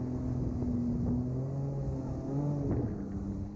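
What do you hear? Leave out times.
Jet ski engine running at speed under load, its hum shifting up and down with the throttle, over the rush of water.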